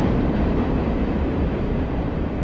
CSX Freight train passing recorded with H4n Zoom